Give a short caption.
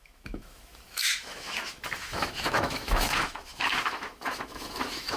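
The thin blades of Smith & Wesson M&P out-the-front knives slicing through sheets of printer paper in a paper sharpness test. Each cut is a short hiss, repeated many times, with paper rustling between the strokes.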